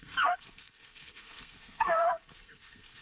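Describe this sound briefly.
Beagle baying on a rabbit's trail, giving two short yelping cries.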